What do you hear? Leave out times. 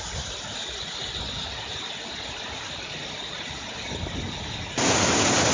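Chelavara Falls, a large waterfall, giving a steady rush of falling water, an even hiss with no separate events.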